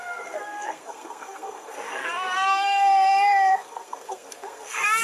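Hill-chicken roosters crowing. One long crow trails off at the start, a loud drawn-out crow comes about two seconds in, and another crow starts near the end.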